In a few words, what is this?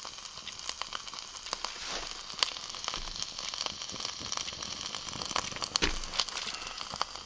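burning fuel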